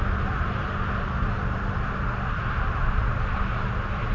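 Wind buffeting the microphone in an irregular low rumble, over a steady rushing hiss and a faint steady hum.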